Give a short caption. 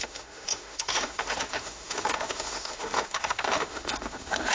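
Irregular light clicks and rattles of plastic parts and cable connectors being handled as a USB hub adapter plate and its cables are fed into a car's center-console cubby.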